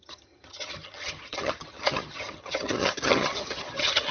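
Wire balloon whisk beating egg yolks into creamed butter and sugar in a plastic bowl: a rapid run of scraping clicks against the bowl, starting about half a second in.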